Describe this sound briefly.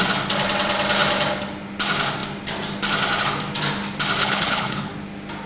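Relays and switches of an electromechanical telephone exchange clattering in irregular spells of rapid clicking and buzzing, over a steady low hum.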